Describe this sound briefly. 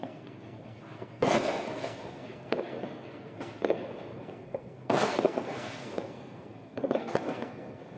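New Year fireworks going off.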